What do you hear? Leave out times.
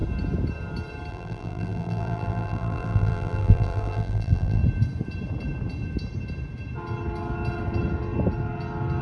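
A Trinity Railway Express commuter train's bilevel coaches rolling past, with the wheels rumbling on the rails over a steady low drone. After a sudden cut, a train's multi-note air horn sounds in the distance in two long blasts.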